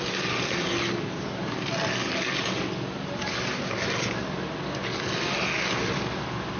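A teal silicone balloon whisk stirring thick flour-and-egg sponge cake batter by hand in a bowl: faint, uneven swishing and scraping strokes.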